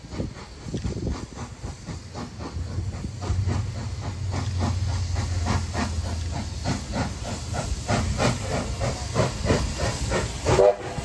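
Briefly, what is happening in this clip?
Steam locomotive working a train.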